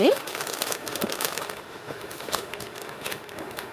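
Clear plastic jewellery packet crinkling as it is handled in the fingers: many small, irregular crackles.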